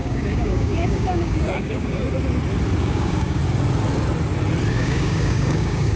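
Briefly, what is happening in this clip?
Busy road traffic.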